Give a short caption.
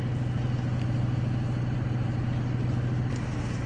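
A steady low engine hum, idling.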